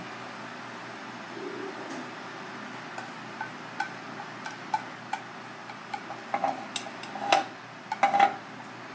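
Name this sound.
spatula and pan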